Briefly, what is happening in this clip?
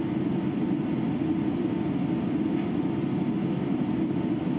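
Steady cabin drone inside a Boeing 767-300ER in flight, heard from a seat over the wing: its Rolls-Royce RB211 engines and rushing airflow make a deep, even roar that does not change.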